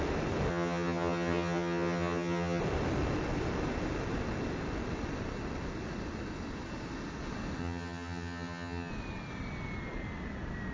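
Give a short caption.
Whine of a radio-controlled F-86 Sabre model jet's power unit, heard from on board.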